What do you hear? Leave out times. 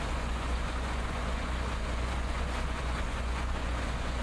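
Loud, steady engine running at idle with a deep, continuous hum.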